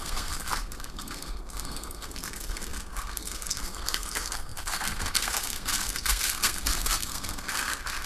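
Thin clear plastic bag crinkling as it is pulled and worked off a small vape tank by hand, a dense run of crackles that dies away near the end.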